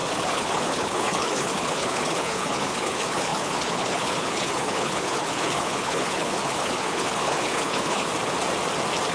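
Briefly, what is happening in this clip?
Steady rain falling: an even hiss of rain with scattered drop splashes.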